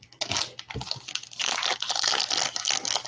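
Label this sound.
card pack wrapper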